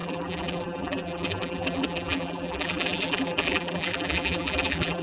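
Irregular light clicks in quick runs, sparse at first and coming thick from about two and a half seconds in, over a steady low hum.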